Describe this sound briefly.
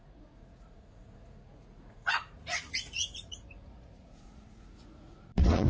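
A large dog barking as it goes after a broom being pushed across a hard floor, over a steady scraping hiss.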